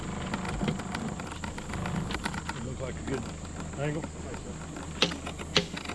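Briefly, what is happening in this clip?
Mallet with a yellow plastic-and-rubber head driving a pipe bank pole into the mud.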